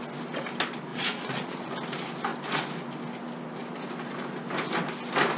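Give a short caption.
Irregular light clicks, knocks and plastic rustling as metal clamps are set and tightened on a glued-up wooden tiller laminate lying on plastic sheeting, over a faint steady hum.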